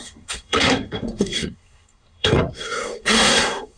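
Clamps and a scrap board being taken off a plywood CNC router table: a few wooden knocks and clatters, then a short scraping slide about three and a half seconds in.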